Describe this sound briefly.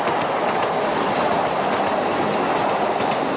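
Narrow-gauge steam train, double-headed by two steam locomotives, running past at close range with steam exhaust and running-gear noise.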